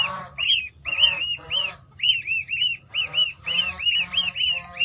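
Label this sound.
gosling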